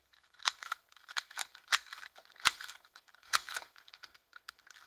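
Plastic clicking and clacking of a 2x2 speed cube as its layers are turned and pushed off-angle to test corner cutting, with sharp, irregular snaps as the pieces slip past each other and settle into place.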